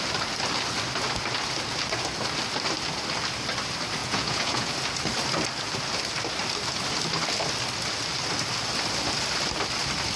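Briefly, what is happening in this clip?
Heavy downpour of rain mixed with hail, a dense, steady hiss of countless drops and hailstones striking roof tiles, a balcony floor and the street.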